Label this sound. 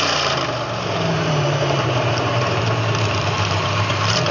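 tractor engine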